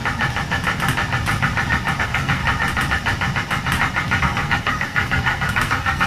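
Hand-cranked yarn ball winder being turned steadily, its gears giving a continuous whirr of fast, even clicks as yarn winds onto the ball.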